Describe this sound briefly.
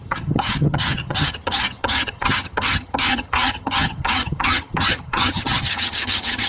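Hand sanding of an old coffee grinder's wooden box with 180-grit sandpaper wrapped on a block.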